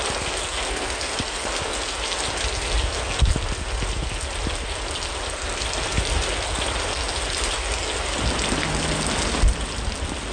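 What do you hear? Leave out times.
Thunderstorm.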